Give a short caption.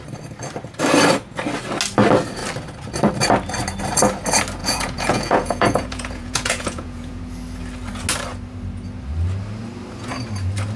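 Metal parts and hand tools clinking and knocking on a workbench: a long irregular series of sharp taps and clicks.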